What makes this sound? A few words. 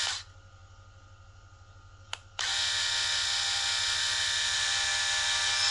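electric trimmer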